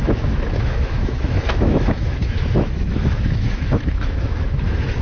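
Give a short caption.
Wind buffeting the microphone of a camera riding on a mountain bike, with frequent irregular knocks and rattles as the bike goes over rough ground.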